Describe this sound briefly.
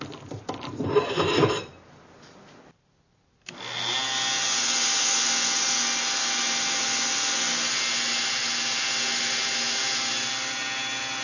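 Small bench metal lathe running with a steel tube spinning in its chuck, with two stretches of louder turning noise as the tool cuts.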